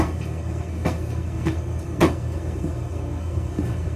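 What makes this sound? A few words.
fork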